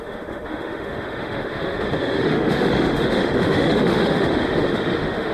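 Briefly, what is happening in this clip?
Wind rushing over the microphone of a camera on a moving mountain bike, mixed with the tyres rolling over a loose dirt and gravel trail.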